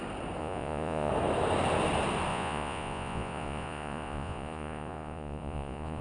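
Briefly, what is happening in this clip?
Cars passing on the road alongside, three in all.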